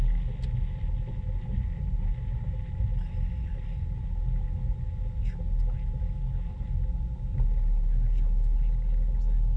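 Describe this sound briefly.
Motorboat engine running at slow speed: a steady low rumble with two faint, steady hum tones above it.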